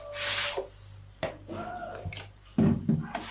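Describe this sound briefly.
Cardboard packages, a carton of soy milk and a box of oat flakes, being handled and set down on a plastic tray: rustling and scraping with soft knocks.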